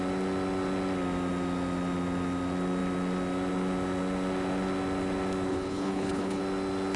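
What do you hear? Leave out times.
Steady hum of an electric model plane's brushless outrunner motor and propeller, carried over the 5.8 GHz video link's audio. The pitch steps slightly up and down a few times as the throttle changes, under a light hiss.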